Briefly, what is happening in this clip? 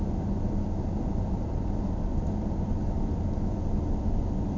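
A car driving in the rain, a steady low rumble of tyres and engine heard from inside the car.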